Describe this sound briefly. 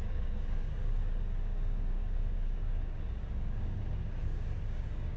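Truck diesel engine running steadily, heard from inside the cab as a low drone.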